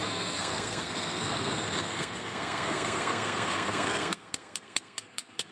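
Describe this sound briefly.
Brazing torch flame burning with a steady rushing hiss.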